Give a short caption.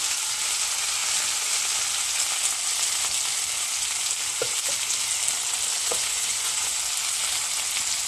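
Tomatoes, green peppers, onion and garlic sizzling in oil in a nonstick frying pan, with a steady hiss.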